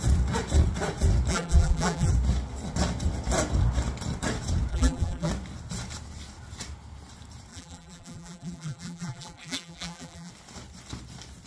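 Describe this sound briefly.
Handsaw cutting through a plastic-wrapped roll of fibreglass batt insulation.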